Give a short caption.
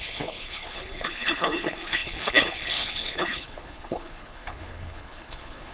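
Gulping a carbonated Schweppes lemon tonic from a plastic bottle.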